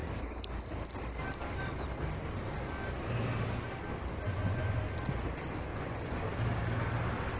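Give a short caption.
A cricket chirping steadily: fast, evenly repeated high-pitched chirps with short breaks.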